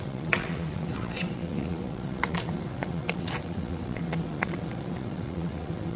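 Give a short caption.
Steady low background hum.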